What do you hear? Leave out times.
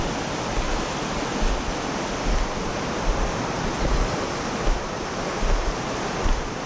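Rushing water of a fast, rocky creek, a steady loud hiss.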